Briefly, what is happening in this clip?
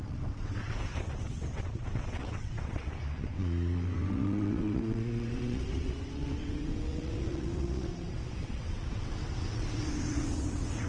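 Motorcycle engine accelerating through the gears, heard from the rider's position. Its pitch rises in each gear and drops back at each shift, several times over, above a steady low rumble.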